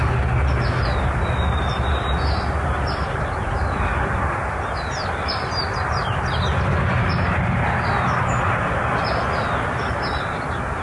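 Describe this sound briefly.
Small birds chirping, many short high chirps scattered throughout, over a steady low background rumble.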